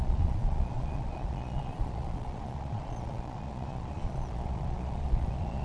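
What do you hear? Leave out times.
Wind rumbling on the microphone, with faint bird calls over it: a few short high chirps and twitters now and then.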